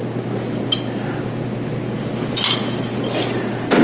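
Light clinks of small ceramic dishes being handled on a stainless-steel counter: a faint one about a second in and a sharper, briefly ringing one just past halfway, over quiet room tone.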